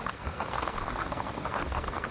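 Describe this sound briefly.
Riding noise from a moving motorcycle: wind rushing and buffeting over the microphone, with engine and tyre noise underneath.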